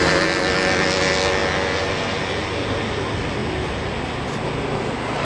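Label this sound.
engine noise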